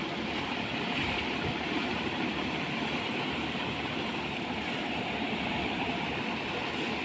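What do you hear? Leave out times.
Solar-powered thresher cum winnower running steadily: an even mechanical noise from its motor and blower fan, with no strokes or changes.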